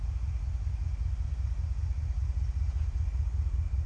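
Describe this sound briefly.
Low, steady rumble of the 2014 Ford SVT Raptor's 6.2-litre V8 idling, heard from behind the truck near the exhaust.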